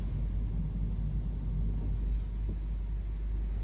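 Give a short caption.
Car driving on a wet road, heard from inside the cabin as a steady low rumble of engine and road noise.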